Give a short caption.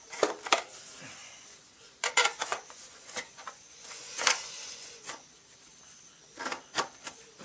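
Irregular metallic clinks and knocks from a Honda CB750's roller drive chain and rear sprocket being handled and wiped down with a rag.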